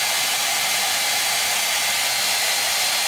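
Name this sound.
hair dryer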